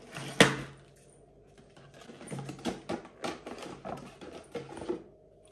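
Handling noise from a hair dryer being lifted out of its cardboard box and insert. One sharp click comes under a second in, then a run of small clicks and rustles about halfway through.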